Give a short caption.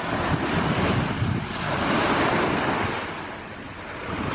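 Waves washing ashore.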